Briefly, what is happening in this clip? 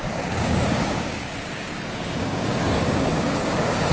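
Black Sea surf.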